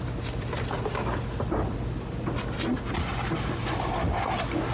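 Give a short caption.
Paper and a small cardboard box being handled: soft rustling with scattered light taps and clicks.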